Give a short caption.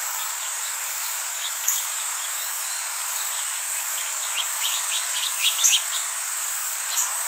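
A steady, high, unbroken insect trill.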